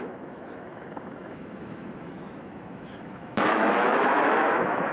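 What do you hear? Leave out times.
Apache attack helicopter weapons fire on a range: four sharp blasts, each rolling away in a long rumble, with two short bursts of rapid cannon fire between the first two.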